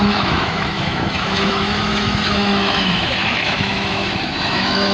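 Concrete truck's engine running with a steady drone, under the scraping of hoes and rakes pushing wet concrete across the roof.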